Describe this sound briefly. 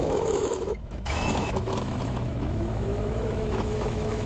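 Can-Am engine running under load, its pitch rising and falling, while the snowplow blade on carriage-bolt skid shoes scrapes and rattles along the snow-covered road.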